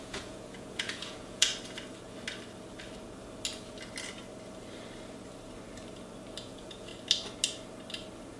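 A small screwdriver and the wire working a tiny push-button terminal screw on a NuTone door station, giving scattered light metallic clicks and taps, about ten in all. A faint steady hum lies underneath.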